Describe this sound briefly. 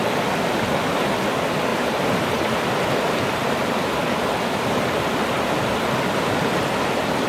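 Water running steadily over the shallow rocky rapids of a creek.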